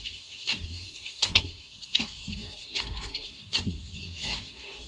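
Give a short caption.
Hands kneading soft wheat-flour roti dough in a stainless steel bowl, pressing it down with the knuckles.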